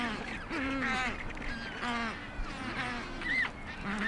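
A mixed colony of rockhopper penguins and black-browed albatrosses calling, many harsh overlapping calls following one another several times a second.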